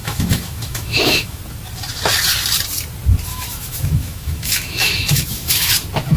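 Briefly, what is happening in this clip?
Hands rubbing and handling a paper cutout on a craft-paper-covered table: soft irregular rustles and scrapes of paper.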